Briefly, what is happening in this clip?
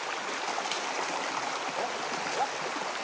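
A shallow fork of the Gila River running over rocks: a steady rush of water.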